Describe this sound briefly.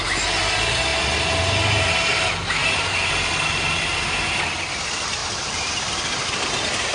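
Megalodon Storm amphibious RC truck driving through water: its electric motors whine steadily over the splashing of its wheels.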